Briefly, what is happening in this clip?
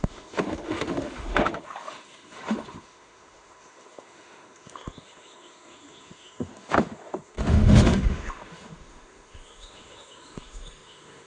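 Gill net being hauled by hand into a wooden canoe: irregular knocks and rustles of the wet mesh and sinkers against the boat, a few louder bunches of handling, with high chirping in the background.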